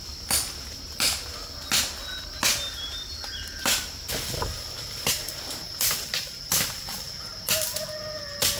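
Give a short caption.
Wood being chopped with a blade.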